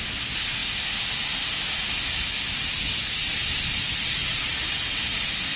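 Plasma cutter gouging (scarfing) out a weld in a metal butt joint: the plasma arc and air jet make a steady hiss that holds even throughout.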